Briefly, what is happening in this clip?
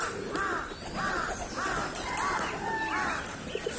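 A flock of domestic pigeons fluttering and flapping their wings as they gather at scattered grain.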